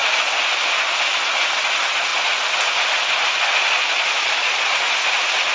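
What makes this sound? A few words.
stream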